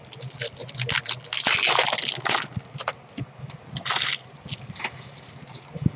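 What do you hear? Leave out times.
Plastic wrapper of an opened Topps baseball card pack being crinkled and crumpled by hand, in short crackling bursts with sharp clicks.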